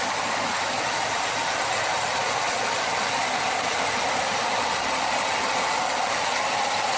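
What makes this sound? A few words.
sawmill machinery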